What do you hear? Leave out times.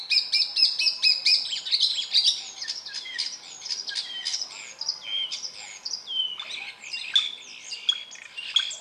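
Common starling singing.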